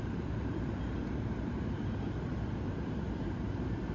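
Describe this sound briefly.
Steady, deep engine and airflow noise inside the cabin of a Boeing 737-800 on approach, shortly before touchdown.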